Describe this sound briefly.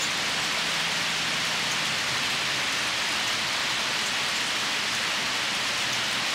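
Heavy rain pouring down, a loud, steady hiss with no break.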